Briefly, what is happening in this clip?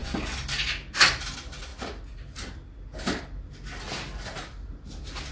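Scattered knocks and clicks with some rustling, several of them sharp, from a workman fitting a roller blind's housing and brackets at the top of a window.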